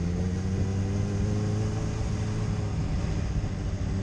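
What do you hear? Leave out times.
Sport motorcycle engine heard from on board, running steadily at low road speed.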